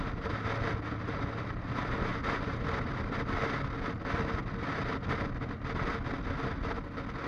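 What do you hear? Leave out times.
Motorcycle engine running steadily at cruising speed, with wind rushing past the rider's own bike.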